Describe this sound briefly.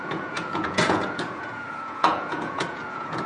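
Clecos being pulled with cleco pliers to free an aluminium inspection cover.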